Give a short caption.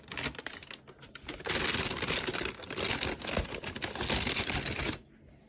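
Paper bag and cardboard box of fried chicken rustling and crinkling as they are handled, full of small crackles, in stretches broken by two short pauses.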